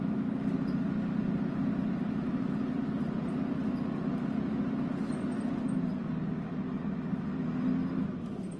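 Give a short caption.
Scania N113CRB city bus heard from inside the passenger cabin while under way.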